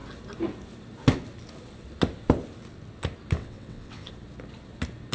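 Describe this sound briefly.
Heavy cleaver chopping braised pig's trotters on a cutting board: about nine sharp chops, often two in quick succession, with a pause between pairs.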